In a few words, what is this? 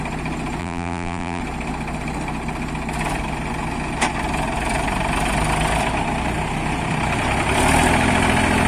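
diesel engine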